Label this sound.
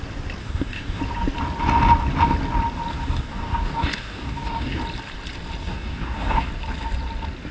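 wind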